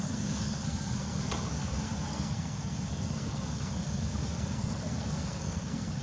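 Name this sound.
background noise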